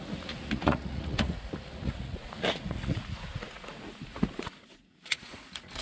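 Someone getting into a Volkswagen Beetle: the car door is opened, there is shuffling with a series of knocks and clicks, then the door shuts with a sharp knock about four seconds in and the sound goes suddenly quiet and closed-in. Near the end, keys click as the key is put into the ignition.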